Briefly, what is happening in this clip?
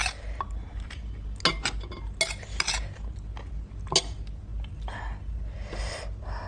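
Close-up chewing and crunching of pani puri, the crisp hollow puri shells cracking between the teeth in many irregular crunches and clicks.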